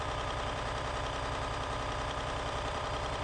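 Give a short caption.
Cummins N14 inline-six diesel engine running steadily with an even, rapid pulse, its speed unchanged.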